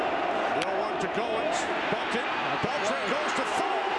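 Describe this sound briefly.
A large stadium crowd cheering loudly and without a break, a dense wash of many voices shouting together.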